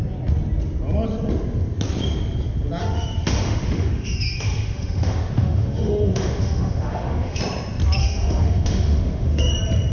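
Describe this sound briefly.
Badminton rally on a hardwood gym floor.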